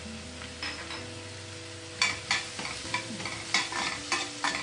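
A perforated steel spatula stirring and scraping sliced onions, tomato and green chilli as they sauté in a stainless steel pan. The scrapes come in short runs of two or three strokes, over the steady hiss of the frying.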